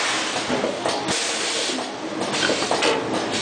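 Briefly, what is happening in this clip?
T-shirt bag sealing and cutting machine running at speed: a dense, rapid clatter of its moving mechanism, with hissing bursts from its pneumatic cylinders.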